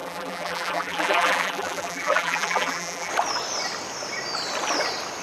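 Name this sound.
river water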